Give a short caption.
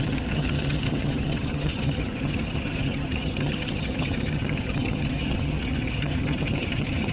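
Flux-cored arc welding: the arc crackling and sizzling steadily as the wire feeds into a vertical fillet weld, with a steady hum underneath.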